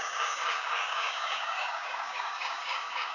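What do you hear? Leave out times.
OO gauge model train running on its track: the steady rattle and whir of the locomotive's wheels and motor and the coaches' wheels on the rails, with a run of quick clicks from the rail joints, slowly getting quieter.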